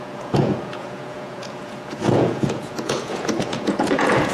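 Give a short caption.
Hand-tool work on a Makita hammer drill: a screwdriver backing out the screws of its metal housing, with knocks as the drill is shifted and set down on a wooden bench.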